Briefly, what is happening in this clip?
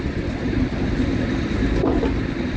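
A vehicle driving.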